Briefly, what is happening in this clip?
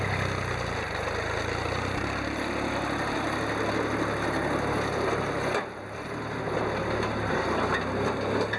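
Diesel engine of a Mitsubishi MTE2000D compact tractor running steadily as the tractor drives.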